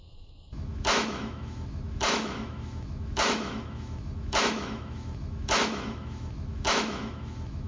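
A sharp crack repeated eight times at a very even pace, a bit over a second apart, starting about a second in.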